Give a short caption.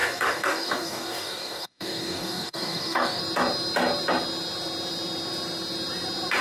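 Hammer striking a solid mulberry-wood door frame to drive its joints together during assembly, in quick bursts of three to five sharp knocks separated by short pauses. A steady hum runs underneath.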